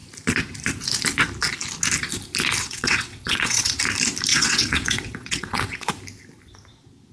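British shorthair cat biting and chewing raw beef cubes: a quick, irregular run of chews for about six seconds, dying away a second or so before the end.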